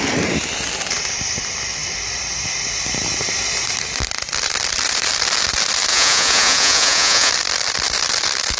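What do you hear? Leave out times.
Helios Feuerwerk ground fountain burning. Its hiss swells and fades.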